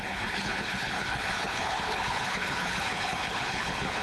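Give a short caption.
A South Western Railway Class 444 Desiro electric multiple unit running along the tracks, with a steady whine from its traction equipment and the clickety-clack of wheels over rail joints.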